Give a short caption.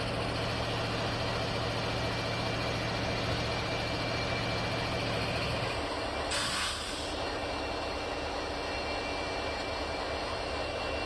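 Canadian National diesel-electric locomotives passing close by, engines running loudly with a steady low drone.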